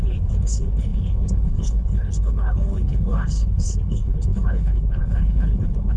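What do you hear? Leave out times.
Steady low rumble of a car driving, heard from inside the cabin, with a man talking over it.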